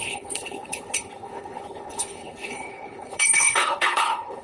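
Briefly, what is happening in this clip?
Metal cooking utensils and pots clinking and knocking.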